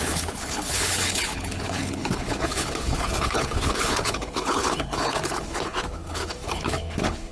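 A plastic toy fire engine being handled in its polystyrene packaging insert: scattered clicks, knocks and rustling as it is worked loose. The sound drops out briefly near the end.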